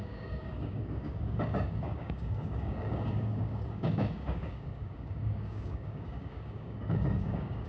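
Inside a JR West 223 series electric train running along: a steady low rumble of wheels on rail, broken three times by a double clack as a bogie's wheels cross a rail joint. A faint high steady whine fades out about half a second in.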